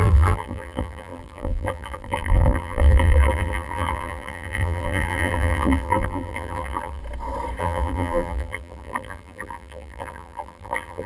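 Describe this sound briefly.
Water slapping and splashing against the hull of a small Optimist sailing dinghy under way, with wind buffeting the microphone in low, uneven thumps.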